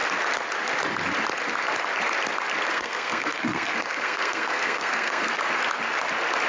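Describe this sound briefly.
Applause from a chamber of parliamentary deputies: many hands clapping together, dense and continuous.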